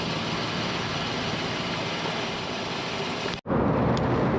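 Steady rush of wind and tyre noise picked up by a GoPro on a moving road bicycle. About three and a half seconds in, the sound cuts out for an instant and comes back a little louder, as road and traffic noise beside a highway frontage road.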